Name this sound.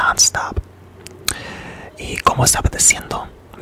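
mouth sounds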